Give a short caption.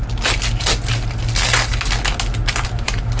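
A foil Panini Prizm trading-card pack wrapper crinkling as it is opened and handled.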